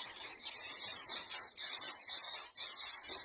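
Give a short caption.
Greater coucal nestlings begging at the nest.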